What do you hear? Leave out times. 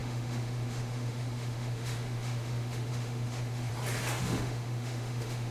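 A steady low mechanical hum, like a fan or electrical hum.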